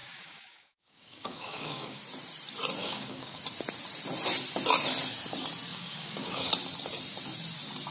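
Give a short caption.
Thin potato slices frying in groundnut oil in a metal kadai, sizzling steadily. A steel ladle scrapes and clinks against the pan as they are stirred.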